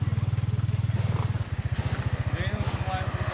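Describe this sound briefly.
Small motorbike engine of a motorbike tuk tuk, pulling its passenger trailer and running steadily under way with a fast, even pulse.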